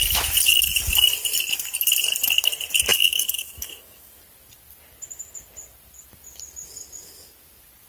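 Footsteps crunching on a gravel path with a steady high jingling, both stopping suddenly about four seconds in. After that come a few faint, high bird chirps.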